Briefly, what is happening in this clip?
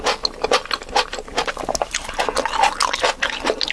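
Biting and chewing raw tomatoes.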